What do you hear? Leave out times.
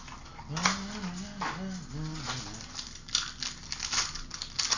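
Foil trading-card pack wrappers crinkling and hockey cards being handled and shuffled by hand.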